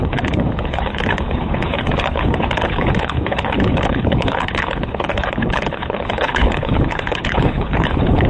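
Loud wind buffeting and rumble on the microphone of a camera on the move, with dense, irregular knocking and rattling.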